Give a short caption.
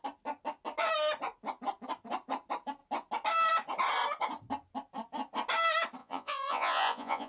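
A flock of chickens clucking and squawking in a rapid, unbroken chorus of overlapping calls.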